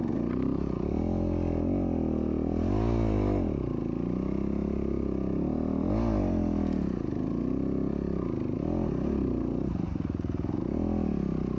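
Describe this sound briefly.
Honda CRF250RX dirt bike's four-stroke single-cylinder engine under way, its pitch rising and falling again and again as the rider works the throttle, heard on board.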